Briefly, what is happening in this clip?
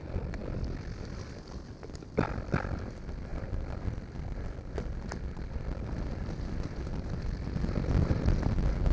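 Mountain bike riding over a rocky forest trail, heard through a GoPro Hero5 Black's microphone as a steady low rumble with scattered knocks and rattles.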